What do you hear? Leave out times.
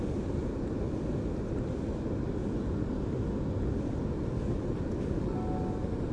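Steady rushing of water spilling over a dam, an even, low-pitched noise with no breaks.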